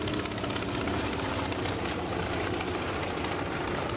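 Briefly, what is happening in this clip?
Radial piston engines of a formation of Grumman propeller warbirds in a fly-by, a loud steady multi-engine drone whose pitch sinks slightly as the aircraft draw away.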